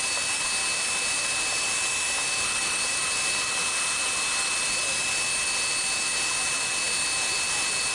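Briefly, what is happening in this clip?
Dremel 4300 rotary tool spinning a carving burr through its flex shaft and grinding into wood, a steady high whine whose pitch wavers slightly a few times.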